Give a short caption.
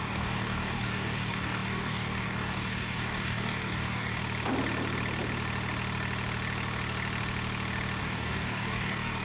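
Toro Greensmaster 3250-D greens mower's diesel engine running steadily at low throttle.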